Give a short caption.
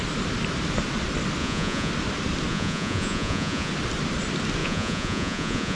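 Steady rushing of river water, an even hiss with no separate events.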